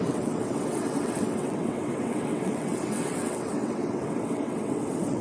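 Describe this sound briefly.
Handheld gas blowtorch.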